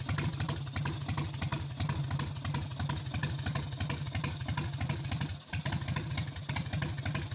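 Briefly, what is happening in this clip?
Rat rod motorcycle's V-twin engine running steadily with a rapid, even exhaust pulse.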